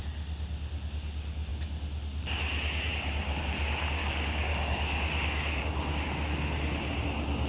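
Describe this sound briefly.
Double-stack container freight train rolling past, a steady low rumble of wheels on rail.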